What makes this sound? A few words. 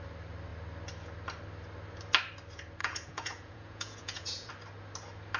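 frying oil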